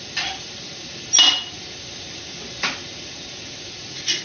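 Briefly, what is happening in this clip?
Scattered clicks and knocks of a clamp and a steel piece being handled.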